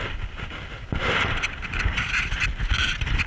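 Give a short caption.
Close handling noise on an action camera.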